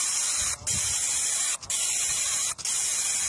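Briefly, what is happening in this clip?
A pin-feathered nestling hissing loudly and steadily, like escaping steam, breaking off briefly between hisses.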